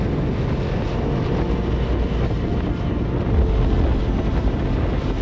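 Motorcycle running at road speed, with steady wind buffeting on the microphone.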